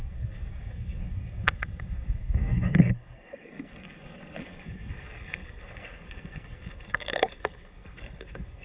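Low rumble of wind on the microphone, outdoors by a stream, that cuts off suddenly about two and a half seconds in. After it comes a quieter background with a few light knocks and a short burst of noise past the middle.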